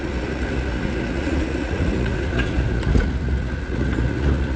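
Wind buffeting the microphone of a camera riding on a moving bicycle, a steady low rush with a faint steady high hum beneath it and a couple of light ticks about halfway through.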